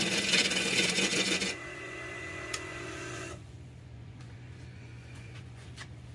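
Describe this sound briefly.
A gouge cuts a spinning maple burl blank on a Rikon wood lathe: a dense, rough scraping over the lathe motor's hum.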